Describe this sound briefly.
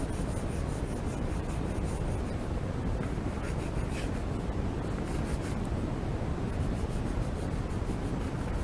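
Colored pencil shading on paper: a steady, scratchy rubbing of the pencil lead back and forth across the sheet.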